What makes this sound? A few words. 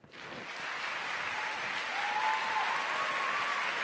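applause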